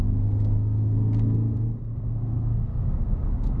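Porsche Cayenne Turbo's twin-turbo V8 heard from inside the cabin under hard driving on a race track. Its note holds steady for about two seconds, then dips briefly and comes back rougher, with road and tyre noise underneath.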